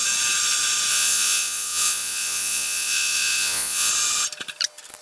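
Milling machine end mill cutting a slot in a metal bar, a steady high-pitched cutting noise that stops about four and a half seconds in, followed by a few light clicks.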